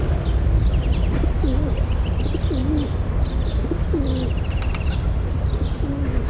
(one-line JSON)
{"title": "Pl. Georges Clemenceau, Aix-les-Bains, France - Le triangle des pigeons", "date": "2022-07-09 11:45:00", "description": "Trois cèdres délimitent un triangle refuge pour les pigeons, un verdier et quelques moineaux complètent l'avifaune, dans les véhicules de passage on distingue le bruit de moteur caractéristique de la voiturette sans permis fabriquée à Aix, l'Aixam.", "latitude": "45.69", "longitude": "5.91", "altitude": "249", "timezone": "Europe/Paris"}